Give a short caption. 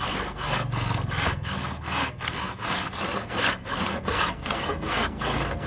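Hand saw cutting rosewood in steady back-and-forth strokes.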